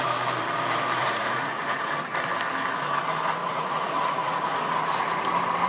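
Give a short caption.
Tri-ang model railway train running on the track: the electric locomotive motor's steady whine with the rattle of the wagons.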